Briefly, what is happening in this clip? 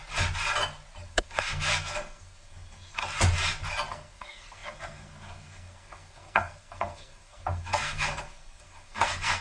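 Kitchen knife dicing pork belly on a wooden cutting board.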